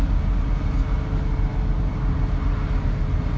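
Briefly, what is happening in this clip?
Scania Omnidekka double-decker bus running under way, heard from the top deck.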